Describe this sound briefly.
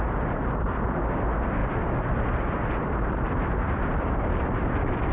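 Wind buffeting the microphone while cycling: a steady, loud rushing rumble, heaviest in the deep low end.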